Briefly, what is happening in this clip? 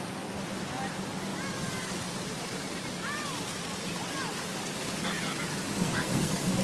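Wind rushing over a phone microphone while cycling, with people's voices in the background.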